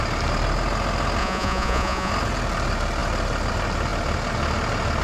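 Diesel engine of an International-chassis Super C motorhome running steadily near idle as the rig creeps forward slowly on gravel; a steady low rumble.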